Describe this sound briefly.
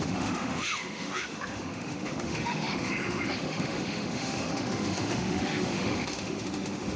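Hard plastic toy boat hull scraping and rumbling over asphalt as it is towed along by a strap, a steady loud grinding noise.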